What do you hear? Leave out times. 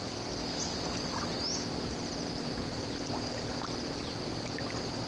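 Steady high-pitched insect chorus.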